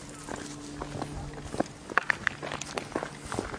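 Footsteps on loose gravel and crushed stone: an irregular run of short steps, several a second.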